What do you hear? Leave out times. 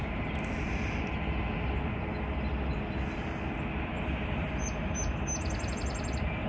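Diesel engines of a river towboat pushing barges, a steady low drone with a constant engine tone throughout.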